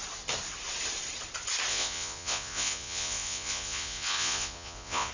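Pruning shears snipping tiger grass stalks: several sharp clicks at irregular intervals, with the rustle of the long leaves being handled.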